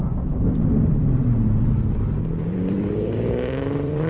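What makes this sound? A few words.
car exhaust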